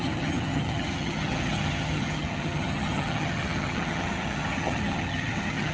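Tractor's diesel engine running steadily under load, hauling a trolley loaded with sand through soft mud.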